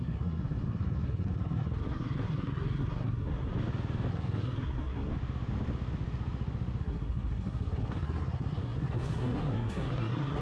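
TVS Ronin motorcycle's single-cylinder engine running steadily under way, with road noise.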